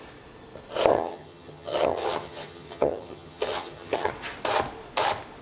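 Chef's knife chopping a yellow onion fine on a cutting board: a series of knife strikes, irregular at first, then settling into a steady rhythm of about two a second.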